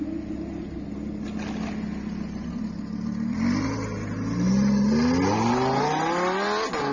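Lamborghini Huracán's 5.2-litre V10 idling steadily, then revving hard as the car pulls away about three and a half seconds in. The pitch climbs in three rising sweeps, dropping back between them as it shifts up.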